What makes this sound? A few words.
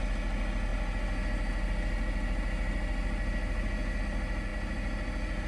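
helicopter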